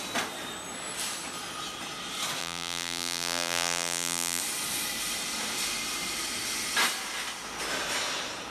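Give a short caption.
Rebar cut-and-bend production line running.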